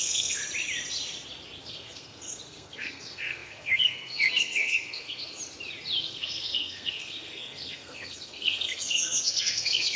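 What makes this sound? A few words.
bird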